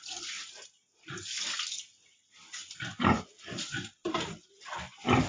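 Water thrown from a mug onto a concrete pen floor, splashing in a series of separate throws, with a pig grunting in between.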